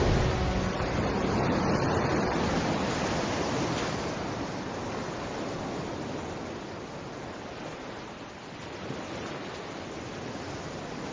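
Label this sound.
ocean waves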